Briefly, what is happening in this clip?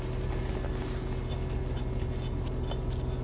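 Heavy diesel truck engine idling steadily, a constant low hum, with a few faint light clicks over it.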